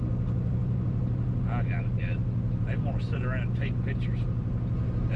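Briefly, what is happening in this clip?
Steady low drone of a truck's engine and tyres at highway speed, heard from inside the cab.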